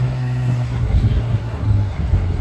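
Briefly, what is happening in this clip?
City street traffic.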